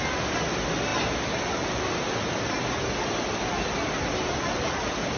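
Steady rushing noise of water in an underground cave river.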